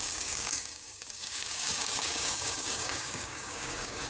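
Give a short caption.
Bacon and onions sizzling in a hot frying pan.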